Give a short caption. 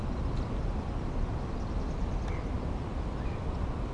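Steady low rumble of outdoor background noise, with faint bird chirps now and then and a few sharp clicks.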